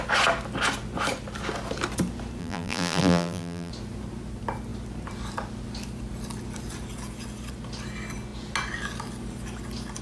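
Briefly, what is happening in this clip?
Knocks and clicks of a plastic oil bottle and other kitchen items being handled and set down on a stone countertop.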